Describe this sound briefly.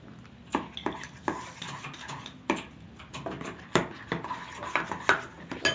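Plastic spoons stirring thick glue-and-detergent slime in glass bowls, with irregular clinks and knocks as the spoons hit the bowls' sides.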